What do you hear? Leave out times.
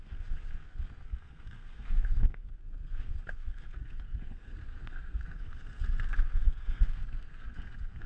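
Mountain bike descending a rough dirt trail, heard from an onboard camera: constant wind buffeting on the microphone with frequent knocks and rattles as the bike hits bumps.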